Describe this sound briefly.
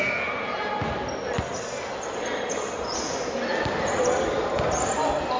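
Basketball game sounds in a gym: a basketball bouncing on the hardwood floor, sneakers squeaking, and players' and spectators' voices echoing in the hall.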